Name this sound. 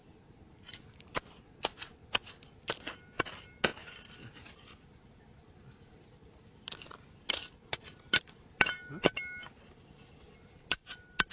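clinking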